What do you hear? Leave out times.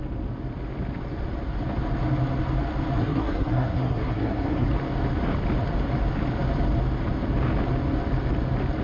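Steady rush of wind over the microphone mixed with the rolling road noise of a vehicle descending at speed on asphalt.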